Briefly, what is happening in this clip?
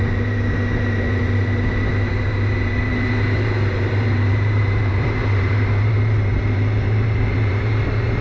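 BMW K1600 GTL's inline-six engine running at a steady low note under a rush of wind and road noise.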